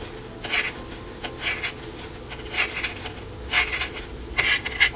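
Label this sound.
crochet hook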